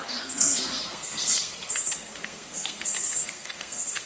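Birds chirping: a string of short, high calls repeated roughly twice a second.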